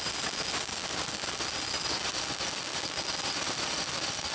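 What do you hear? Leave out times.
A gold wire sparkler burning.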